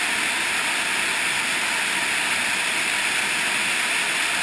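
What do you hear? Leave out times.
Underground cave stream rushing over small waterfalls and rapids in a limestone streamway: a steady, even rush of water.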